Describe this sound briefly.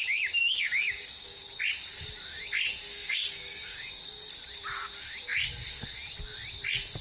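Chinese hwamei (Garrulax canorus) singing: rapid, varied phrases of whistled notes sliding up and down, coming in loud bursts with shorter notes between them, over a steady high insect drone.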